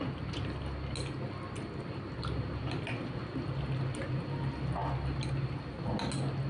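Metal chopsticks and a metal spoon mixing rice noodles in a ceramic bowl: soft wet stirring with scattered sharp clinks against the bowl, the loudest a quick pair near the end.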